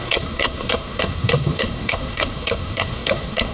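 Quiz-show countdown timer: a steady clock ticking at about three ticks a second, marking the team's time to answer the question.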